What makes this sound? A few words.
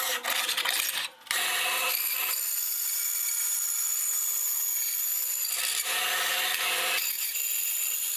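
band saw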